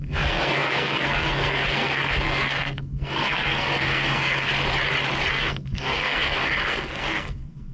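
A fishing reel cranked to retrieve a lure, whirring in three spells of a couple of seconds each with brief pauses between, the last stopping shortly before the end. A steady low hum runs underneath.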